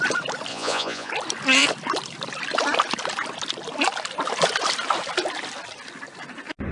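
Carp thrashing and splashing at the water surface, with ducks calling over it; one loud call about one and a half seconds in. Near the end it cuts off abruptly to a low steady hum.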